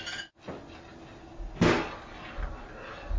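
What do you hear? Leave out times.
A metal spoon clinking and scraping against a ceramic bowl and the pot as hotpot soup-base paste is spooned into boiling water, with several separate clinks over a steady low hum.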